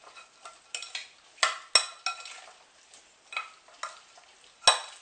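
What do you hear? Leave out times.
Large metal spoon stirring chopped tomatoes, herbs and olive oil in a glass mixing bowl.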